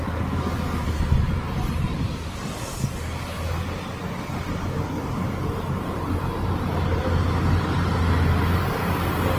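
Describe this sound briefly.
Heavy diesel earthmoving machinery running steadily under load.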